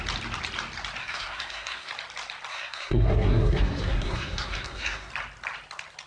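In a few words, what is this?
thunder effect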